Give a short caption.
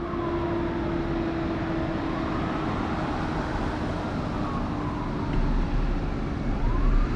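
Tractor-trailers passing on a highway: diesel engine drone and tyre noise.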